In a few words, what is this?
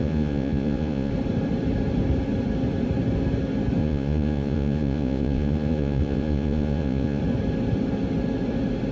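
furnace inducer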